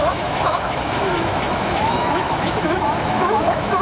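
Ocean surf washing against the rocks, a steady wash. Over it runs a busy scatter of short vocal sounds that glide up and down in pitch.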